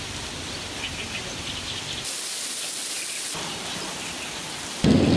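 Steady hiss of heavy rain falling on a paved street. About two seconds in it turns thin and hissy for about a second. About four and a half seconds in it gets suddenly louder and fuller.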